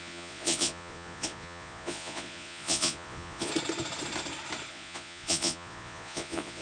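Proxxon click-type torque wrench breaking over on the brake caliper bolts, a sharp double click about every two and a half seconds as each bolt reaches the set 71 N·m, with faint ratchet ticks between.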